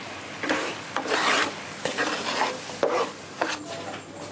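A spatula stirring and scraping a bubbling sauce in a frying pan: a steady sizzle with about seven sharp scrapes and knocks against the pan.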